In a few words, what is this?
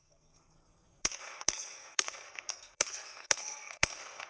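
gunshot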